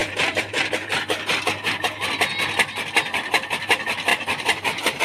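Electric chaff cutter chopping green fodder as it is fed in by hand. The blades make rapid, even chopping strikes over the motor's low hum.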